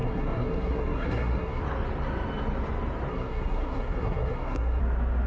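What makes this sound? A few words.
outdoor ambience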